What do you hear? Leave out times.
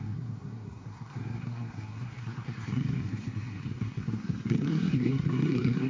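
YCF 150 pit bike's 150cc four-stroke single-cylinder engine being ridden hard, its revs rising and falling again and again as the throttle is opened and shut, with a few short drops to a lower pitch.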